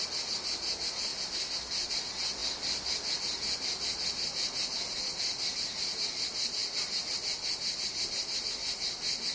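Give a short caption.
Chorus of cicadas: a steady, high-pitched buzz with a fast pulsing texture.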